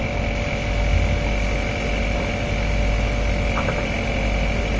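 Steady electrical hum and hiss with a few faint, thin, unchanging tones: background noise of the recording setup.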